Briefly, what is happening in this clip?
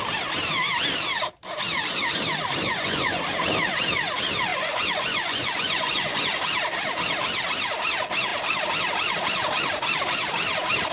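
Corded electric drill boring into a metal part held in a bench vise, the bit cutting with a rapid series of falling squeals.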